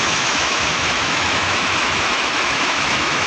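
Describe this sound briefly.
Heavy rain pouring onto a paved road, a dense, steady hiss.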